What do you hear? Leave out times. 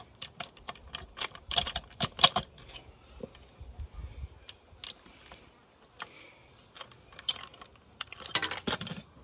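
Irregular small metallic clicks and clinks of the gears and shafts of a Suzuki RM85 gearbox being handled and fitted into the crankcase half, with a few sharper knocks.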